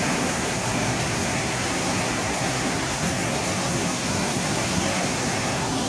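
Water pouring over the rocks of Dhuandhar Falls on the Narmada River, a loud, steady rush of falling water.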